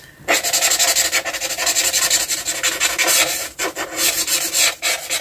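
Felt-tip marker scribbling quickly back and forth on paper while colouring in a shape. It is a rapid run of rubbing strokes that starts in earnest about half a second in.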